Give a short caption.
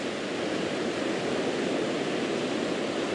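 Ocean surf.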